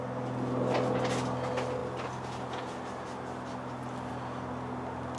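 A threaded steel stud being screwed by hand into a tapped hole in a copper bar, giving light metallic clicks and scrapes, loudest about half a second in, with a sharper click at the end. A steady low hum runs underneath.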